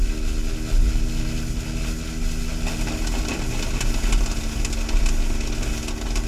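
Battery-powered Victory Sweepers E600 tow-behind sweeper running while towed over asphalt, its brushes scrubbing the pavement over a steady motor hum, with gusts of wind rumbling on the microphone. The sound cuts off abruptly near the end.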